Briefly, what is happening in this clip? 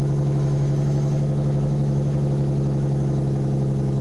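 Caterpillar diesel engine of a loaded Peterbilt log truck running steadily under way, heard from inside the cab.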